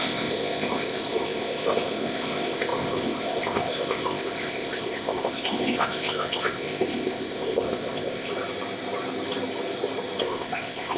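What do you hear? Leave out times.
Bathroom tap running steadily into a sink while a man rinses his face, with short splashes now and then.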